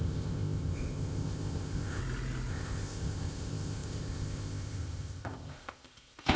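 Steady drone of a Toyota Troop Carrier's engine and tyres on the road, heard from inside the cabin while driving; it fades out about five seconds in. A single loud knock follows about a second later.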